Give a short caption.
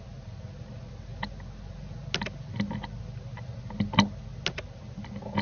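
Scattered sharp clicks and crackles, like dry leaves and grit under the macaques' hands and feet as they move on a leaf-strewn dirt path, over a low steady rumble.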